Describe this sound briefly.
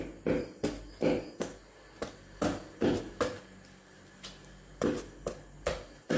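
A kitchen knife chops through raw chicken bone onto a wooden cutting board.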